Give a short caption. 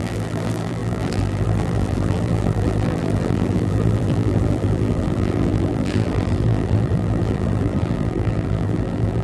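Long subway escalator running while being ridden down.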